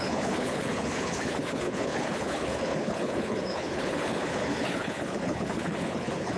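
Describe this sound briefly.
Covered hopper cars of a freight train rolling past close by: a steady rumble of steel wheels on rail with a repeating clickety-clack of wheels over the rail.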